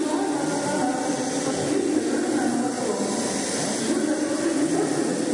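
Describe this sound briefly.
Machine milking in progress: a steady hiss from the running milking machine.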